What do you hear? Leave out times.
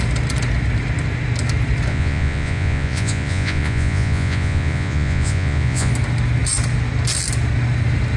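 Scattered metallic clicks and clinks of screws and hand tools as the shelf's small rail is screwed in, over a steady low hum.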